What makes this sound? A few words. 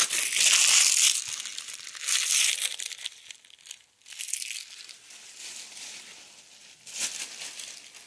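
plastic wrap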